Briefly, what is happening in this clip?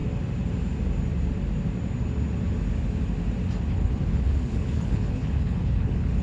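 Passenger ferry under way, its engines giving a loud, steady low rumble with a faint hum above it.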